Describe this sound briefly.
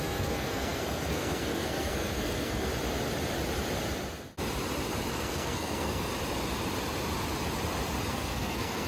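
River water rushing over a stepped weir and around rocks, a steady roar of white water from a river running high after the monsoon.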